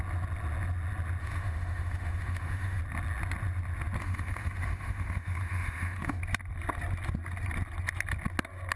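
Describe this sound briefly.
Riding noise from a mountain bike on a gravel track, picked up by a seatpost-mounted camera: a steady rumble of wind on the microphone with the rear tyre crunching over gravel.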